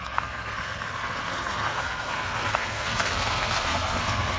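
A car on a gravel road: tyre noise on the gravel and a low engine rumble, growing louder about three seconds in as it comes alongside.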